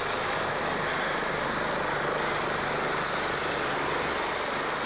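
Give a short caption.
Helicopter running on the ground with its rotor turning: a steady, loud rushing noise with a high turbine whine.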